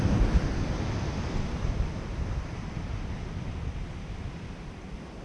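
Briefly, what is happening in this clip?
Ocean surf breaking on a sandy beach.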